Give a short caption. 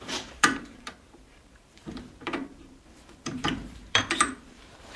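A few light knocks and clicks as a steel ball is handled against a pipe held in a lathe chuck.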